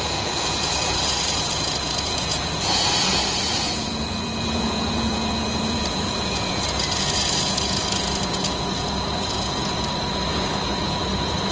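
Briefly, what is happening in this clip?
Automatic cutting winder for bubble film running.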